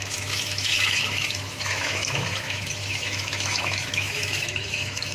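Water poured in a steady stream into an aluminium pressure cooker, splashing onto the fish and the liquid already in the pot.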